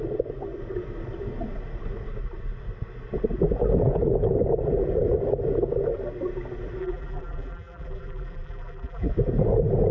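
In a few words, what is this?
scuba bubbles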